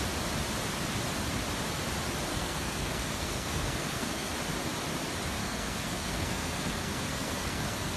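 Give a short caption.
Whitewater of a mountain creek cascading over boulders and small falls: a steady, full rush of water with no break. The creek is running high after heavy rain.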